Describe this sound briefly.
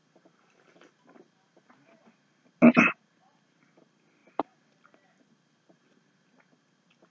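A man chewing pieces of a cotton do-rag: faint, scattered mouth clicks and chewing.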